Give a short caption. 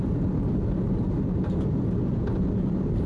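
Steady, loud cabin rumble of an Airbus A340-600's four Rolls-Royce Trent 500 engines at takeoff thrust, mixed with the rumble of the wheels rolling down the runway, heard inside the cabin. It is a long takeoff roll at maximum takeoff weight.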